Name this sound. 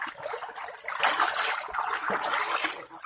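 wading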